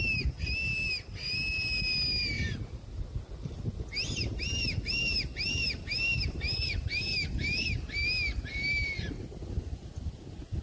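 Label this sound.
fox whistle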